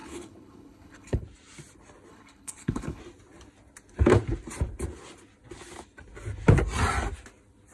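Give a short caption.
Hard plastic housing and top cover of a Makita VC2512L vacuum cleaner knocking, rubbing and clicking as they are pressed and worked together to seat the cover's tabs in their guides. Sharp single clicks come at irregular intervals.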